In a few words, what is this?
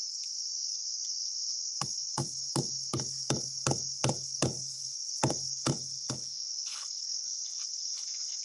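hammer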